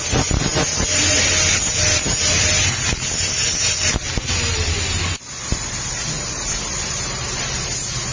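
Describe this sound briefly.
Compressed-air paint spray gun hissing steadily while spraying, loud and even.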